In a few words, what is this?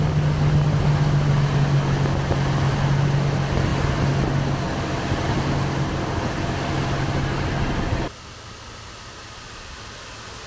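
motorboat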